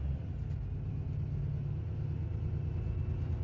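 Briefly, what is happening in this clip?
VDL Berkhof Ambassador city bus with Voith automatic gearbox, heard from inside the passenger cabin while driving: a low engine drone whose pitch rises and falls several times as the bus speeds up, changes gear and slows. Occasional interior rattles and clicks sound over it.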